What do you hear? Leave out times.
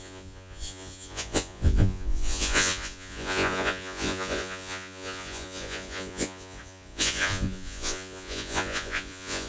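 Hands crushing and squeezing blocks of fresh and reformed gym chalk, crumbling them to powder: irregular crunches and crisp snaps, with softer crumbling in between.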